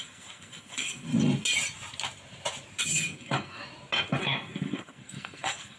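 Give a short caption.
Metal spatula scraping and knocking against a flat iron tawa as a paratha is turned and folded on it: a string of irregular sharp clinks and scrapes.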